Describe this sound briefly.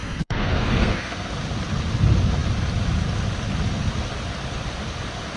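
Rain-fed stream rushing over rocks, a steady water noise.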